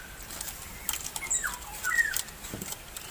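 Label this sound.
plastic packet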